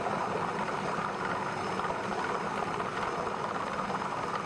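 Flexible-shaft drain cleaning machine running steadily, its motor spinning the cable inside a clogged urinal drain pipe, then cutting off abruptly at the end.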